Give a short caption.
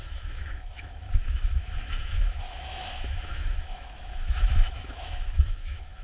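Wind buffeting an action camera's microphone while skiing downhill, over the hiss and scrape of skis sliding and carving on packed snow.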